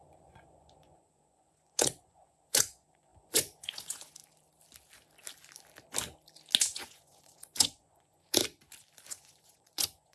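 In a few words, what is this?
slime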